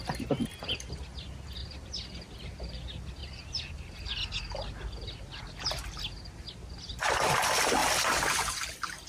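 A hooked trout splashing at the surface for about a second and a half, some seven seconds in, over a steady faint chirping of crickets; a few short clicks sound near the start.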